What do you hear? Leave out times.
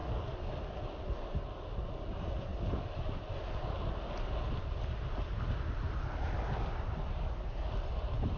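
Wind buffeting the microphone while riding a bicycle on a windy day: a steady, heavy low rumble with a hiss above it.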